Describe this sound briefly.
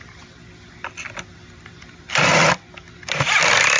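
Cordless drill driving a bolt in two bursts.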